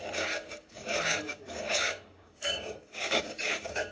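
A metal fork scraping and stirring dry, grainy sugar around the bottom of a pot in quick repeated strokes, a gritty rasp about one to two times a second. The sugar has not yet melted.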